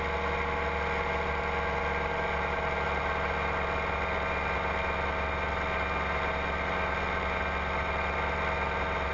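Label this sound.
aircraft engine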